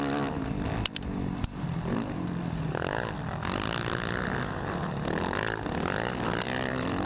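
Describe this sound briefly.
Racing quad engine running hard, revving up and down through the gears and turns, close up from the rider's helmet.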